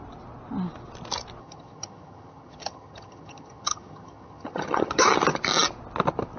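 Adhesive tape pulled off its roll twice in quick succession about four and a half seconds in, loud and crackly, after a few faint clicks.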